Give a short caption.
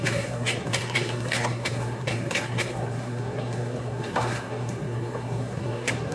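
Hand-breading shrimp: scattered light taps, clicks and crunches as fingers and a fork work in plastic bowls of beaten egg and crushed cheese-puff crumbs.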